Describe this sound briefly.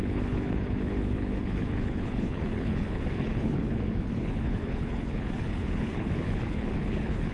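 Honda Forza 300 scooter's single-cylinder engine running at a steady cruise, with wind rushing over the rider's microphone.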